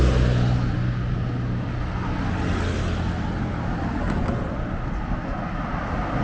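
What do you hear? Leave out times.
Road traffic passing close by: engine and tyre noise from passing vehicles swells and fades over a steady low rumble.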